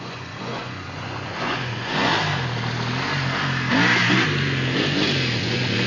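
BMW F850GS parallel-twin engine riding up and past close by, growing louder as it approaches, loudest about two-thirds of the way through, its revs rising and falling with the throttle. The sound cuts off abruptly near the end.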